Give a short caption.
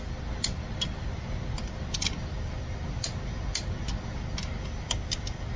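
Click-type torque wrench ratcheting on cylinder head bolts, sharp metallic clicks coming in irregular short runs as each bolt is brought up to about 35 Nm in the tightening sequence.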